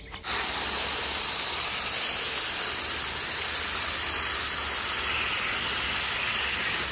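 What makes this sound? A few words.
garden hose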